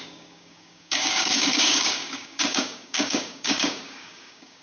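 Facit CA1-13 electromechanical calculator: about a second of its motor-driven mechanism running through a cycle, then a handful of separate sharp clicks as number keys are pressed.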